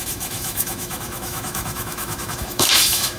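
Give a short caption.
Wax crayon rubbing back and forth on a sheet of paper laid on a wooden table, in quick faint strokes.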